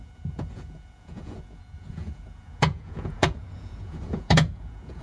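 Sharp clicks and knocks of a metal M10 tie-down hook being handled and turned in its plastic cover plate on a car's interior trim panel. The loudest come about three, three and a half and nearly four and a half seconds in, over a low steady rumble.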